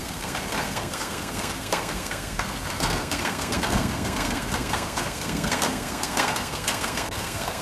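Steady rain, with many drops ticking sharply on hard surfaces.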